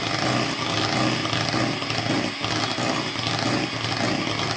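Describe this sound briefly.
Electric hand mixer running at a steady hum, its wire beaters churning dry flour into a thick cake batter.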